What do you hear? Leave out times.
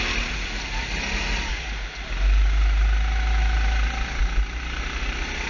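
A racing engine revving, its pitch climbing and falling several times as it accelerates and lifts off, over a heavy low rumble that comes and goes.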